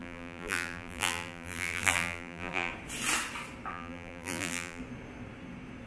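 Green plantain being peeled by hand: the thick peel is pried and torn off in a series of short, irregular scraping and tearing sounds.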